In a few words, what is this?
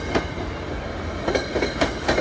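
train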